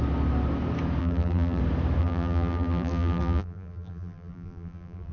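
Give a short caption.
A motor running steadily as a low, rumbling drone with a faint thin whine above it.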